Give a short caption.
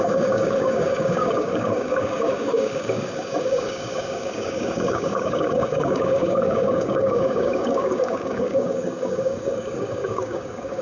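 Scuba regulator breathing and exhaled bubbles heard underwater.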